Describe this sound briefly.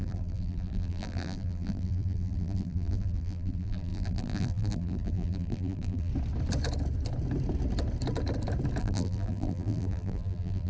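A DN iceboat's steel runners running over smooth lake ice at speed: a loud, steady low rumble with many short, sharp ticks and crackles from the ice.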